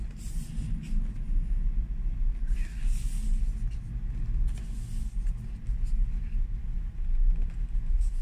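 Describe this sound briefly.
A steady low hum throughout.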